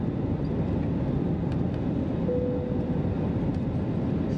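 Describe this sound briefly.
Steady cabin drone of an Airbus A320-214 in flight, heard from a window seat over the wing: the hum of its CFM56 engines mixed with rushing airflow.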